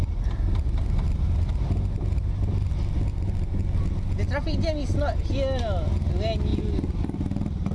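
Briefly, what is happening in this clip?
Steady low rumble of a small van's engine and road noise, heard from inside the cabin while driving.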